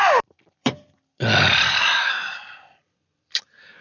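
A long, breathy human sigh lasting about a second and a half and fading away, with a short click just before it and another after it.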